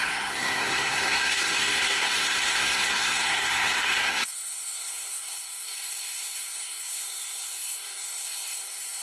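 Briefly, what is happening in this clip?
Ryobi belt sander running with an 80-grit belt while a spindle gouge held in a wooden sharpening jig is ground against it: a steady grinding rasp over the motor's hum.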